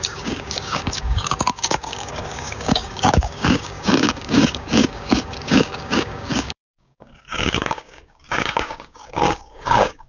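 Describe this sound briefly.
Crunchy bites and chewing of white carbonated ice, each bite a sharp crackling crunch.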